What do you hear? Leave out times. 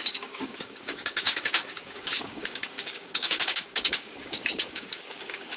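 Hand tool striking pallet wood, most likely a hammer.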